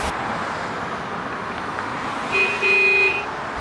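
Low steady street noise, with a car horn sounding in two short toots about two and a half seconds in.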